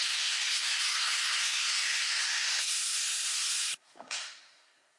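A steady hiss that cuts off suddenly about four seconds in, followed by a short whoosh.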